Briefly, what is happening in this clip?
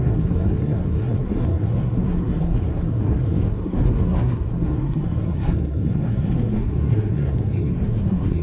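Diesel locomotive under way on the rails: a loud, steady low engine rumble mixed with wheel-on-rail noise, heard from outside the cab.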